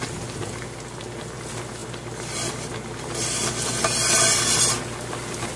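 Pot of broth simmering with faint small bubbling pops. A louder hiss rises for about a second and a half around the middle.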